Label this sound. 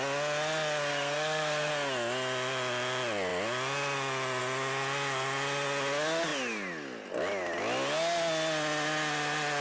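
chainsaw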